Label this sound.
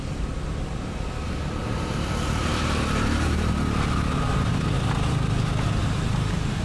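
motor vehicle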